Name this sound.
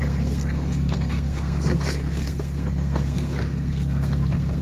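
boat engine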